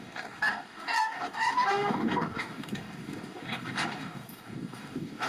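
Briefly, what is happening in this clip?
Horse-drawn drum land roller rolling over tilled soil: a steady low rumble, with spells of metallic clattering and rattling from the roller frame and harness chains several times.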